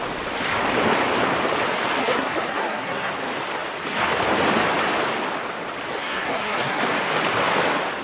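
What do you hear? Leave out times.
Small bay waves breaking and washing up a sandy beach.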